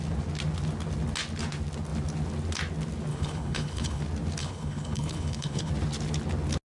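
Wood fire crackling, with irregular sharp pops from the burning logs over a low steady hum; the sound cuts off abruptly near the end.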